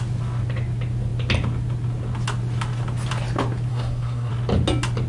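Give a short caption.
Scattered light clicks and taps as a metal scroll drapery bracket and a cordless drill are handled and set against a wall, over a steady low hum.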